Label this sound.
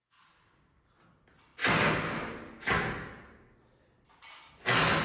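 thump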